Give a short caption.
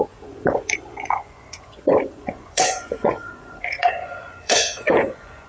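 Mouth sounds of a man eating: irregular wet chewing and lip smacks.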